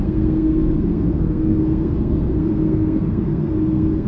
Independence Place, Minsk, Belarus, air conditioning
air conditioning system of the underground supermarket